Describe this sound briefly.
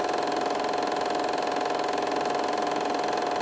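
8mm film projector running with a steady, unchanging mechanical hum.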